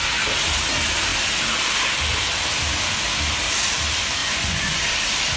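Chicken pieces sizzling as they brown in hot oil in a large aluminium pot: a steady frying hiss that starts abruptly just after the beginning.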